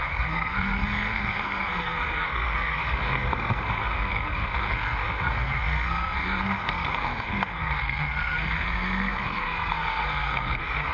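Onboard sound of a rallycross buggy's Škoda 1.8-litre turbocharged four-cylinder engine at racing speed, its revs rising and falling repeatedly as it is driven through the corners.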